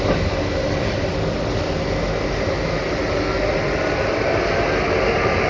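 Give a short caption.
Electroputere 060-EA (LE5100) electric locomotive running slowly along the track.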